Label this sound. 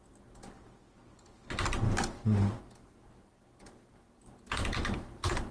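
keyboard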